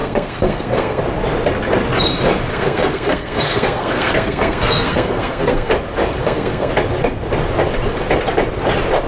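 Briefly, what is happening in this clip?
Passenger railcar wheels rolling over the track: a steady rumble and rattling clatter, with short high-pitched wheel squeaks a few times.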